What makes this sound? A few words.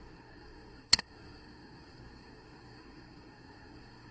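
computer mouse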